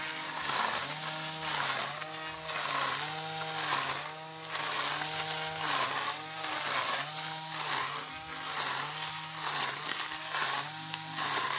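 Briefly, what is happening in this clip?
Cordless battery grass trimmer with a plastic cutting blade running and cutting short lawn grass. Its electric motor whine wavers up and down in a regular pattern, with a light crackle from the grass being cut.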